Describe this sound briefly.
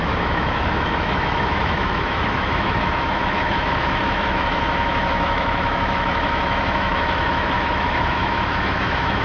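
Diesel engine of a day-cab semi tractor idling steadily, with a thin steady whine running alongside the rumble.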